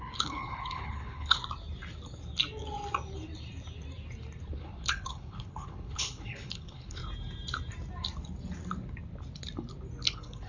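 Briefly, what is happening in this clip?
A person eating rice with roasted pork by hand, chewing with faint wet mouth sounds and scattered short clicks.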